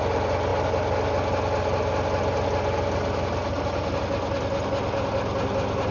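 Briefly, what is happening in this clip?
International Harvester tractor's diesel engine running with a drum mower hitched behind.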